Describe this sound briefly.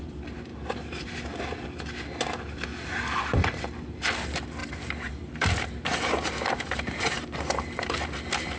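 Wooden spoon stirring stiff, dry cookie dough in a plastic mixing bowl: soft irregular scraping with scattered knocks of the spoon against the bowl, a few of them sharper and louder.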